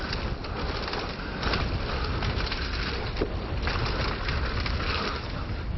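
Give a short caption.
Mountain bike ridden fast down a leaf-covered dirt trail: wind rushing over the microphone and tyres rolling over leaves and dirt.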